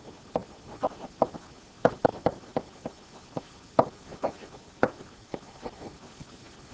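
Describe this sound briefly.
A pen tapping and scratching on a writing surface in irregular taps while handwriting.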